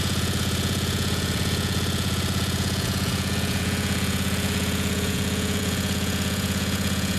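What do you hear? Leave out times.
Briggs & Stratton 18 hp Vanguard V-twin engine running steadily and smoothly with a less restrictive STENS air filter fitted. It no longer runs rich as it did with the more restrictive OEM filter.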